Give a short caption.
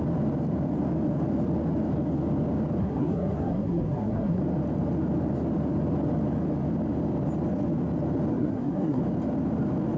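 Steady cabin noise of a Boeing 737-800 in cruise, heard from inside the cabin: an even, unchanging drone of its engines and airflow, with a faint steady hum under it.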